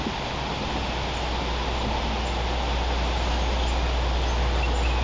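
Steady outdoor background noise: a low rumble under an even hiss, growing slightly louder, with a few faint, high bird chirps.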